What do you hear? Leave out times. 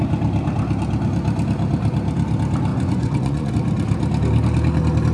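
Mitsubishi PS 120 truck diesel engine driving a long wooden boat, running steadily.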